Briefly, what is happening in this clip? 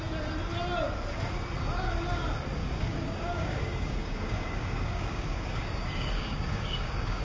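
Steady low rumble of idling diesel bus engines at a busy bus stand.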